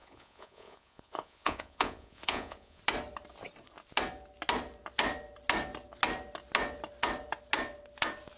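Hammer striking metal at a car's front brake caliper to knock its bolts loose. Sharp, ringing metallic taps come about two a second, starting about one and a half seconds in.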